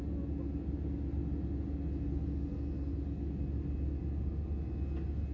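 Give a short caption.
Jet airliner's turbofan engines heard from inside the cabin during takeoff and climb-out, a loud steady rumble with a steady hum.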